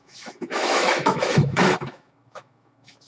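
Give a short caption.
Handling noise as a cardboard box is pulled out and lifted.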